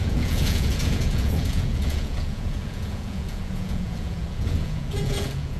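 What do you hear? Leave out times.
Inside a 2019 Daewoo NEW BS090 city bus on the move: its GL08P compressed-natural-gas engine runs as a low drone under the passenger cabin noise.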